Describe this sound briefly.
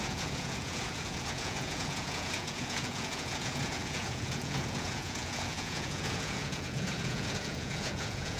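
Steady rain falling, with a passenger train's coaches rolling past on the tracks.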